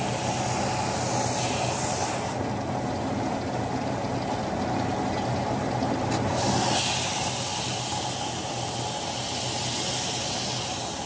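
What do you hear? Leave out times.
Spindle sander running with a steady hum.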